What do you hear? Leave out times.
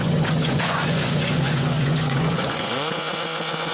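Portable firesport pump engine running hard at a steady high note.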